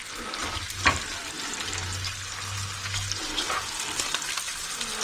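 Chopped bacon sizzling steadily in a frying pan over turned-down heat, rendering its fat before it is fully crisp. A single light click comes about half a second in.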